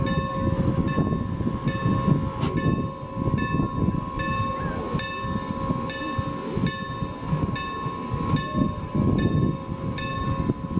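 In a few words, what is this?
locomotive bell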